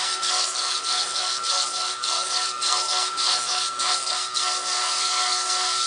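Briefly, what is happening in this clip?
Electric pressure washer motor running steadily with high-pressure water spray hissing.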